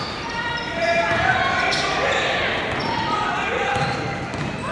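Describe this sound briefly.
Live gym sound of a basketball game: players and spectators calling out and shouting over each other in a large hall, with a basketball bouncing on the hardwood floor.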